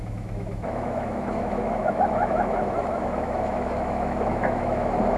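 Land Rover Series off-roader's engine running with a steady low drone that grows slowly louder as the truck approaches, with faint chirps above it.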